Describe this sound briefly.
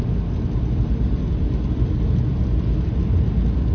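Car driving along a road: a steady low rumble of tyres and engine that holds level throughout.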